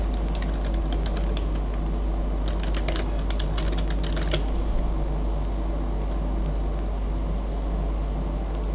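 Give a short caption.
Computer keyboard typing in a few short bursts of keystrokes.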